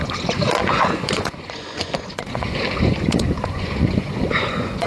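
Choppy lake water lapping and splashing close to the microphone, with wind on the microphone and several short, sharp splashes.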